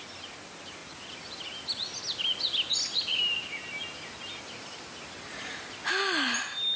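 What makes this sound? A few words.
birds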